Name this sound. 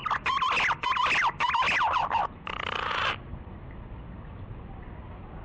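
green pigeon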